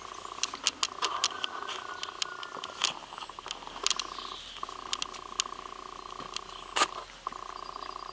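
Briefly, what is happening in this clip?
A steady droning hum of several even tones runs under everything, broken by a few short gaps.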